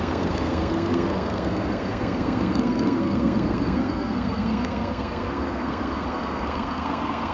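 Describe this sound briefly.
AKN diesel railcar running on the line.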